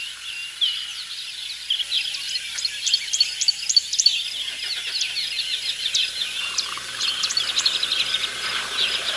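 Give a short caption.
Wild birds calling and chirping in the bush.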